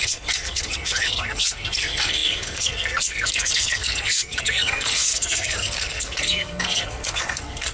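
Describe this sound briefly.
Budgerigars chirping and chattering without pause, a busy run of short high squawks and tweets.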